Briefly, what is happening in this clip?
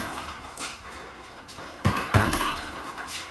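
Punches landing on a hanging heavy bag.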